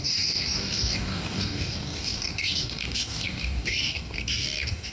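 Small birds chirping and twittering, many short high calls one after another, over a low outdoor rumble.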